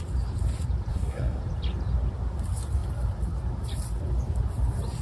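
Outdoor ambience: a steady low rumble with a few brief high chirps, likely small birds, and scattered soft rustles.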